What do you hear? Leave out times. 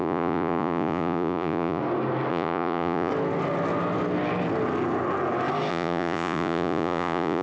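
Winged sprint car engines running on an asphalt oval. Several engine notes rise and fall in pitch as the cars circle, at a steady, loud level.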